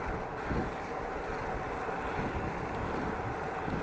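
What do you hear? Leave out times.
Wind rushing over the microphone of a camera riding on a moving bicycle, a steady noise with road rolling noise beneath it.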